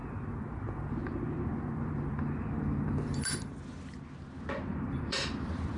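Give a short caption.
A tobacco pipe being lit with a torch lighter.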